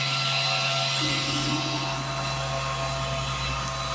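Upgraded exhaust fan on an Xtool F1 Ultra laser engraver running steadily, a whir with a constant hum. About halfway through a deeper rumble joins in as the exhaust hose is pushed onto the fan outlet.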